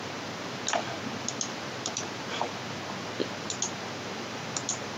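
Computer mouse buttons clicking, a handful of sharp clicks that mostly come in quick pairs, over faint room tone.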